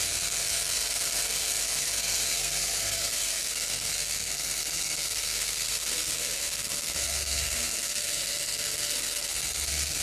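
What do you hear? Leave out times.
Salvaged washing machine universal motor running on battery power, belt-driving a small DC motor used as a generator: a faint, steady running hum.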